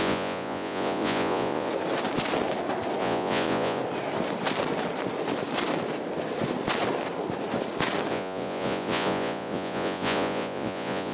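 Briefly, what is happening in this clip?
Pocket fabric rubbing and crackling against a phone's microphone as the wearer walks.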